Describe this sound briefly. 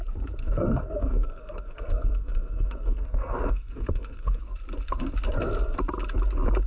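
Underwater sound through a camera housing on a speargun.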